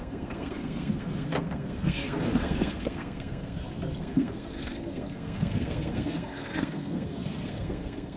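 Steady wind and water noise around a small fishing boat, with a few light knocks.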